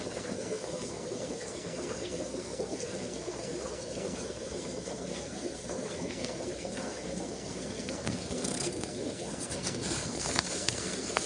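Steady bubbling and trickling of aquarium water from the tanks' filtration and aeration, with a few faint sharp ticks near the end.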